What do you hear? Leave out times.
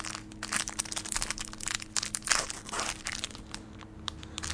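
Mukbang eating sounds close to the microphone.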